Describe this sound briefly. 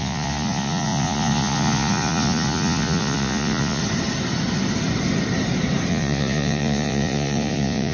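F-16 fighter jet's turbofan engine running at taxi power, a steady high whine over a broad rumble.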